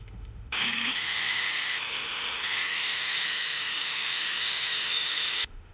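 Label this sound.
angle grinder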